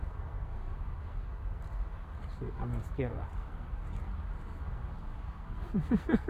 Binaural Walk, 2010-07-18, Botanical Gardens, Madrid
2010-07-18, Botanical Gardens, Madrid
This soundwalk was organized in the following way: one of the participants is
picking up environmental sounds through a pair of OKM Soundman in-ear binaural
microphones, while the other participant is wearing a pair of headphones
monitoring the sound environment picked up by the former. In a sense, one
participant can direct, modify, and affect the acoustic orientation and
perception of the other one. Halfway through the exercise, they swap roles.
The place - Madrids Jardín Botánico - was chosen because it is fairly to the
general traffic noise of the city, while still offering the occasional quiet
spot.
The soundwalk was designed as an exercise in listening, specifically for the
1st World Listening Day, 2010-07-18.
WLD World Listening Day